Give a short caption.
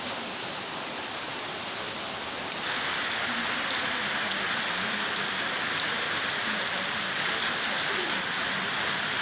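Heavy rain falling steadily.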